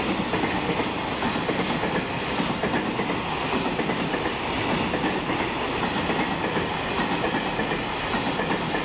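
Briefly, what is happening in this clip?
Freight train's container wagons rolling past at speed, a steady rush of wheel and rail noise with the wheels clicking over rail joints.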